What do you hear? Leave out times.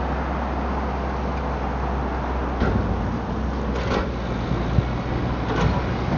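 Diesel engines of heavy machinery, an excavator and a skid-steer loader, running steadily with a few sharp knocks.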